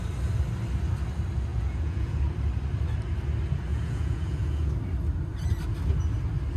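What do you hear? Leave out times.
Little tourist road train driving along, heard from aboard: a steady low rumble of its engine and wheels.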